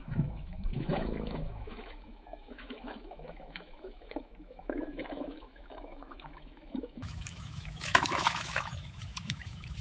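Hands sloshing and splashing in shallow, muddy paddy water, with irregular small splashes and trickling. There is a louder burst of splashing late on.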